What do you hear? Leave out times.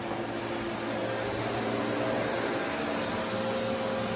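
Upright vacuum cleaner running while it is pushed across low-pile carpet: a steady motor drone with a thin high whine.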